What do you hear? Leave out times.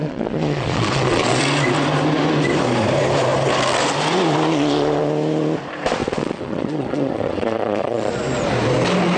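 Rally cars at full speed on a tarmac special stage, engines revving hard, with the pitch climbing and falling back again and again through gear changes, and tyres squealing in the corners. Several cars pass one after another.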